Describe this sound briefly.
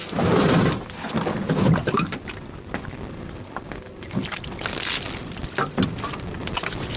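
Plastic water jug being handled as its white spout is fitted: scattered small clicks and taps of hard plastic.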